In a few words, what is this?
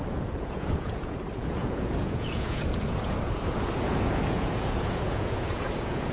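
wind and waves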